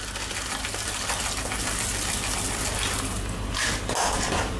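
Frozen chopped basil being shaken out of a small container onto a bowl of egg mixture: a steady fine rustle of falling flakes, with a few sharp taps on the container about four seconds in.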